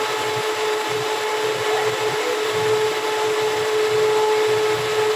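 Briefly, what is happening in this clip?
Steady hum of a running machine with one constant whine held on one pitch, unchanged throughout.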